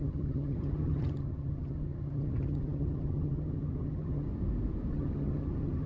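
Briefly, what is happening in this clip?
Steady low rumble of a car driving on a city street, engine and tyre noise heard from inside the cabin.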